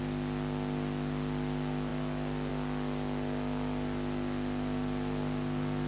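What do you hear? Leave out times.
Steady electrical hum with many constant tones over a soft hiss, unchanging throughout: the background noise of a transfer of silent ciné film, with no sound from the scene itself.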